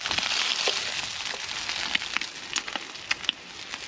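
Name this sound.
frying pan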